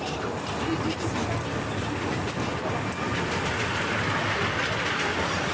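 Miniature steam railway train running, heard from an open passenger carriage: a steady rumble and rattle of the carriage on the track. A hiss swells in the second half.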